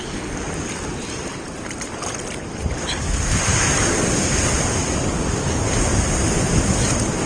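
Ocean surf and water sloshing around a camera held at the water's surface, growing louder about two and a half seconds in as a wave breaks close by.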